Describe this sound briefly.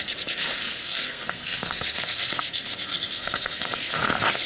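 Gray colored pencil shading on paper in quick back-and-forth strokes: a steady scratchy rubbing, with a few light clicks now and then.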